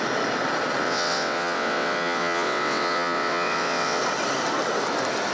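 Steady mechanical whirring with a faint constant whine from a radio-controlled hydraulic excavator model working its boom and bucket, over a continuous noisy hall background.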